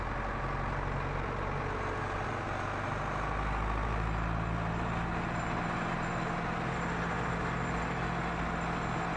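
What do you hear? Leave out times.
Ursus 902 tractor's diesel engine running, heard from inside the cab while the tractor hauls two trailers on the road.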